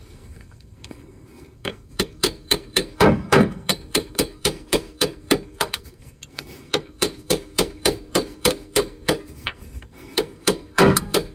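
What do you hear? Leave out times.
Metal-on-metal hammer blows driving a tool into the old right-side axle seal of a GM 4T40E/4T45E transaxle, collapsing the seal so it can be pulled out.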